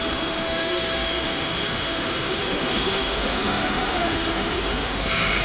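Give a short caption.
Five-axis wood CNC router with its spindle running at 20,000 rpm, a steady whine over a hiss of machine noise as the axes move through a program.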